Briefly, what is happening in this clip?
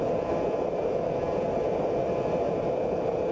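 Steady whir of a camera drone's electric motors and propellers, several steady tones over a broad rushing noise.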